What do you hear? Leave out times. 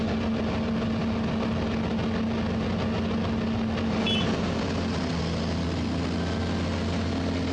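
Hyundai 480LC excavator's diesel engine running steadily under load, heard from the cab, its note stepping up and down a little as the hydraulics swing the boom and work the bucket.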